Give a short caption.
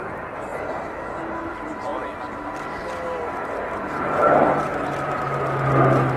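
C-27J Spartan's twin Rolls-Royce AE 2100 turboprops and six-bladed propellers droning as the aircraft comes round in a steeply banked wingover.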